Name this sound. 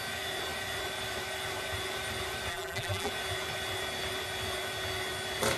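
hand mixer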